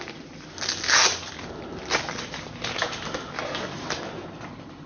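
Bundled power and charging cables being untangled by hand: rustling and crinkling with small clicks, loudest about a second in.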